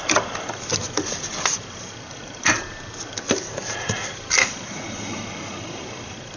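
Sharp metal clicks and clinks of channel-lock pliers gripping and wiggling a variable valve timing (VVT) solenoid loose from its bore in the engine, with two louder clicks a little under two and a half and about four and a half seconds in, then quieter handling.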